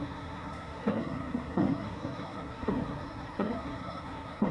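Distant aerial fireworks shells bursting: a string of about five dull booms, roughly one a second, each trailing off in a short rumble.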